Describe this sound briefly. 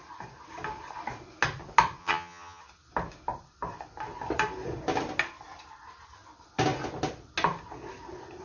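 Wooden spoon stirring melted butter and flour in a nonstick saucepan, scraping and knocking irregularly against the pan's bottom and sides as the roux for a béchamel is worked.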